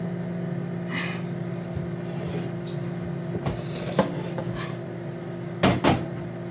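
Kitchen handling sounds: soft cloth rustles and small clicks as the hands leave an inverted aluminium cake tube pan resting on a glass, then two sharp knocks a fraction of a second apart about five and a half seconds in, like a cupboard door shutting, over a steady low hum.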